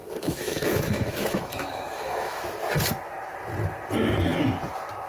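Handling noise of a cardboard box: a few light knocks and taps, the sharpest about two and a half seconds in, then a soft rustle of the box and its paper lining near the end.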